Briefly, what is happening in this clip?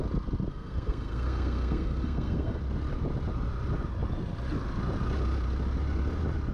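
Hero Xpulse 200 motorcycle riding along at a steady pace, with a constant low rumble.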